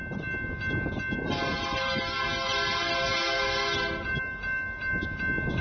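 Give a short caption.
Grade-crossing bell ringing steadily as a Union Pacific freight approaches, over a low rumble.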